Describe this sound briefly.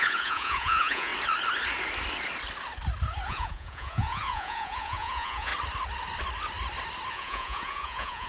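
WLtoys 12428 RC crawler's electric motor and gears whining as it drives over sand and stones, the pitch rising and falling with the throttle.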